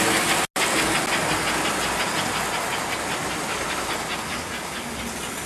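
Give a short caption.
American Flyer S gauge model trains running on steel track.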